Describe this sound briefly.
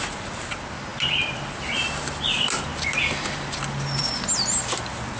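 A few sharp clicks and light rattles as the throttle cable end is worked onto the throttle pulley of a 1998 Volvo V70 engine, with birds chirping in the background in two short spells.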